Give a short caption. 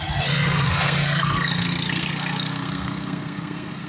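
A motor vehicle passing close by on a wet road.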